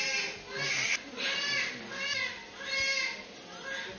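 A newborn baby crying just after birth: about five cries in four seconds, each rising then falling in pitch.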